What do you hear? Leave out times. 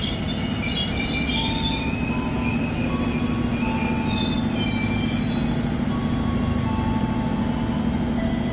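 JR 205-series electric commuter train running into the platform and braking to a stop.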